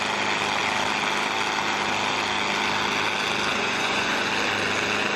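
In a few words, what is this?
tractor engine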